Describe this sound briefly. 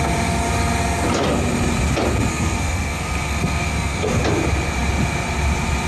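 John Deere 350G LC excavator's diesel engine running steadily at idle.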